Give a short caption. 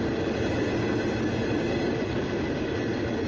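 A Norfolk Southern diesel locomotive's engine rumbles as it goes by, and its horn sounds three blasts.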